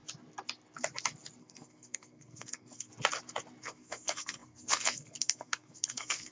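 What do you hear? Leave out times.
Soft plastic packaging crinkling and rustling in irregular crackles, with light clicks of a hard plastic coin slab being handled, as a graded coin is unwrapped from its sleeve.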